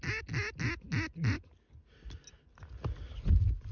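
A duck call blown in a quick, even run of about six quacks, which stops about one and a half seconds in. Faint rustling and a few small clicks follow.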